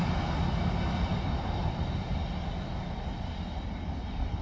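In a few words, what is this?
freight train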